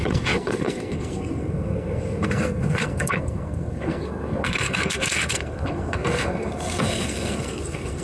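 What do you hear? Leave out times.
Handling noise: scattered knocks, clicks and scrapes.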